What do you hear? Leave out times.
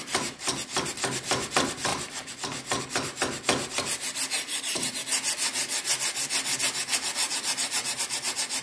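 A 400-grit CBN plate in a handheld holder rubbed dry back and forth along a knife blade: a rhythmic rasping scrape as the blade is hand-finished after its machine grind.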